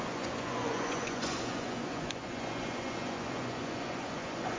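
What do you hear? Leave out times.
Doosan DBC-130L-II CNC horizontal boring mill running with a steady machine hum.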